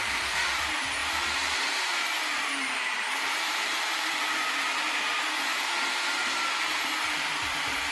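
Handheld electric drill with a paddle mixer stirring a batch of plaster mix, its motor whining steadily with the pitch wavering slightly under load, then slowing as it is switched off near the end.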